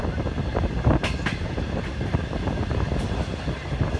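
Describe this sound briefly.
Conventional locomotive-hauled passenger coach running at speed, heard from an open window: steady wheel rumble and wind noise, with the wheels clacking over rail joints and switches.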